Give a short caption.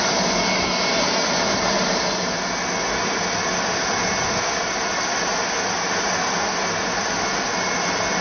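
Steam hissing steadily from a standing Abt rack steam locomotive as it vents steam.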